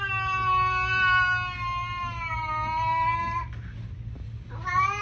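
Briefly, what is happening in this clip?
A cat yowling: two long, drawn-out calls.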